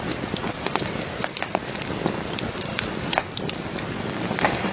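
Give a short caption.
Wood campfire crackling.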